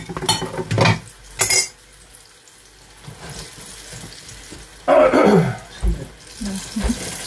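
Kitchen clatter while deep-frying: a few sharp clinks of a utensil against dishes and a pan in the first two seconds, then a faint steady hiss of frying oil, and a short louder clatter about five seconds in.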